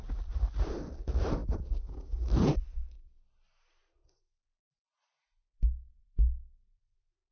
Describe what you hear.
Microphone foley - bumps, thumbs, touching cables, unplugging XLR, windscreen
Foley sounds. Neumann TLM 103 microphone being adjusted, its cables bumped, tapping on the windscreen, removing the windscreen, tapping on the microphone, tapping on the pop filter, putting windscreen on, turning microphone, the XLR cable being unplugged and then plugged back in.
Good sounds for stand up comedy, concert scenes, karaoke, general microphone maintenance.